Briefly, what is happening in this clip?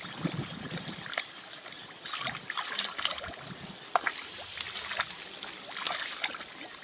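Hands digging and groping through wet paddy mud and shallow water, making uneven squelching and sloshing with scattered sharp wet clicks.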